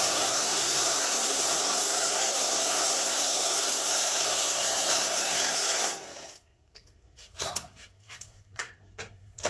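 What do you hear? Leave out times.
Pneumatic wrench running on bolts under the front of a car.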